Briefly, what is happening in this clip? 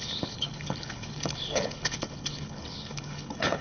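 Soft, scattered clicks and taps of tableware and movement around a breakfast table.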